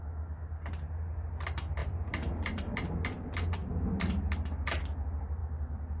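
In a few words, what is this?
pry tool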